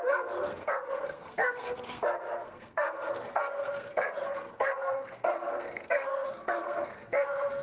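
A large shepherd-type dog barking over and over in a steady rhythm, about three barks every two seconds.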